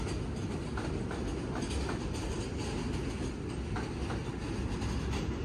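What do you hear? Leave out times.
R32 subway train running through an elevated station, its wheels rumbling and clacking over the rail joints.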